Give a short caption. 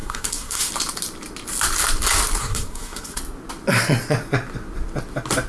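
2014 Panini Prizm trading cards being handled and flipped through, a run of quick, crinkly snaps and rustles of the glossy card stock.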